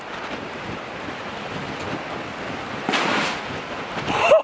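Wind buffeting the microphone, with a single shotgun shot about two and a half seconds in, heard as a short burst not far above the wind. The shotgun's muzzle is plugged with mud, and the shot bursts the end of the barrel and blows off the choke. A short exclamation follows near the end.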